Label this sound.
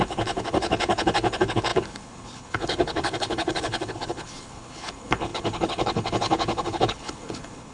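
scratch ticket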